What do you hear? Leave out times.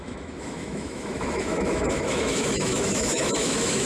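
Tokyu stainless-steel electric commuter train running past: wheels rumbling on the rails with a steady high-pitched wheel squeal.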